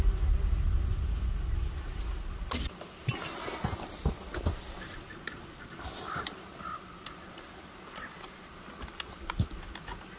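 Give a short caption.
Barbed wire and fencing pliers working against a steel T-post as the wire is twisted and pulled taut by hand.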